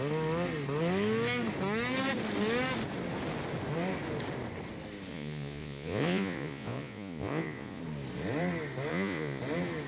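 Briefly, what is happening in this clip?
Snowmobile engine revving up and down over and over.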